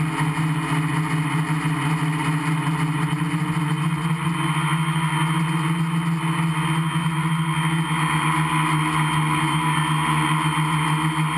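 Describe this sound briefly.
Gaui 500X quadcopter's electric motors and propellers buzzing steadily in flight, heard from the camera mounted on the craft, with the pitch shifting a little now and then.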